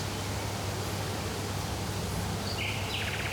Morasko, UAM university campus - evening forest space
recording evening ambience of a forest patch behind the UAM campus. birds spacing their calls. some timid frog gobble. had to crank up the gain to get at least some field depth so the recording is flooded with mic self-noise. deep down there is a low freq drone coming from many power stations around.